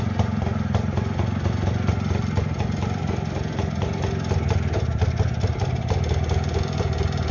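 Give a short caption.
1954 BSA D1 Bantam's small single-cylinder two-stroke engine running at idle with rapid, even firing.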